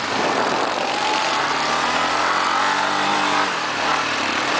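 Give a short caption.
Engine of an off-road motor vehicle running hard on a dirt track. It revs up in steps and drops back several times, as if shifting through the gears, over a constant rushing noise.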